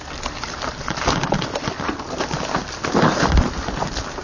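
Footsteps on a trail, irregular steps with faint rustling between them.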